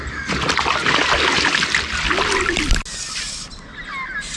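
River water splashing and trickling as a brown trout is released by hand back into the river, ending in a sharp knock about three seconds in, after which only faint water hiss remains.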